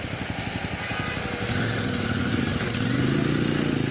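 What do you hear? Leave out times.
Motorcycle engine running as the bike rides, with dense, rapid firing pulses.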